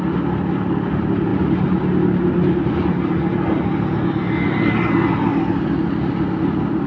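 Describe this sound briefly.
Truck engine running steadily at cruising speed, with tyre and road noise, heard from inside the cab.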